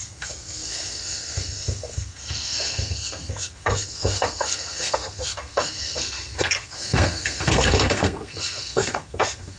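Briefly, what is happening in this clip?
Screwdriver driving small screws into the metal body of a Salter parcel scale, with scattered metallic clicks, scrapes and light knocks as the scale parts are handled.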